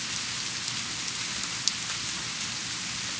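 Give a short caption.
Steady rain falling: an even hiss, with scattered sharp ticks of single drops striking.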